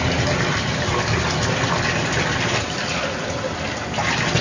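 Bathtub tap running, a steady stream of water pouring into a partly filled tub.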